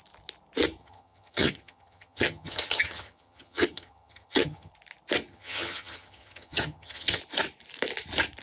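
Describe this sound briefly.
Hands squeezing and kneading a large mass of thick slime.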